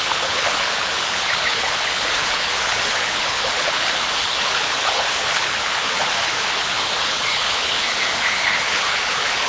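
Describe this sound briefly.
Small waves lapping and trickling softly against the lake shore, with a few faint bird chirps in the background.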